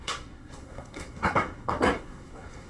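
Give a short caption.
Handling noise from hard plastic graded-card slabs: scattered light clicks and taps as they are set down and moved on a stack.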